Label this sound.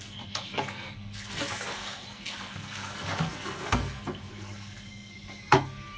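hand washing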